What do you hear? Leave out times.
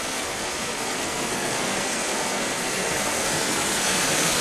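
Steady rush of heavy rain and running flood water on a street, with cars driving through the flood water: three louder swishing rushes of tyres throwing up spray, the first two cutting off abruptly.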